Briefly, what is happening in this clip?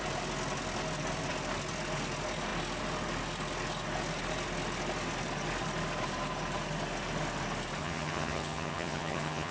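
Farm tractor engine running steadily while raking hay, with a steady whine above the engine sound that sinks slightly in pitch.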